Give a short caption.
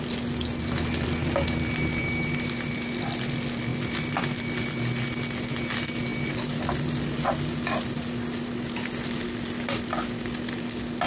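Slices of canned meat loaf and stuffed bell pepper rings sizzling in oil in a frying pan, with frequent sharp pops and clicks from spitting oil and the spatula against the pan. A steady low hum runs underneath.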